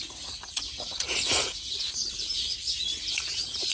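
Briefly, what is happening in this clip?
Close-up eating sounds: wet lip smacks, chewing and fingers working rice and liver curry on a banana leaf, in sharp short clicks. Constant high chirping runs underneath.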